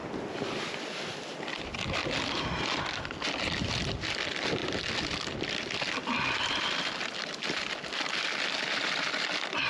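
Small wood fire crackling and hissing in a Bushbox twig stove under a frying pan, with many sharp crackles throughout.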